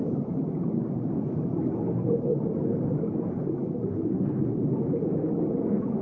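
Steady, muffled low rumble of underwater ambience, with no distinct events or rhythm.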